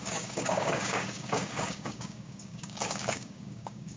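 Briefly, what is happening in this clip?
Plastic packaging crinkling and rustling in several irregular bursts as small packaged jewelry pieces are handled and unwrapped.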